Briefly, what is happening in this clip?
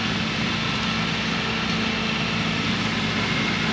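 Fendt tractor engine working under load as it pulls a forestry mulcher up a steep slope, the mulcher's rotor whining steadily, growing louder as it comes closer.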